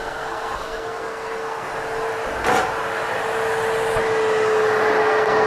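Vacuum cleaner running over carpet, with a steady motor whine under a rushing hiss. A single sharp knock comes about two and a half seconds in, and the sound grows a little louder in the second half.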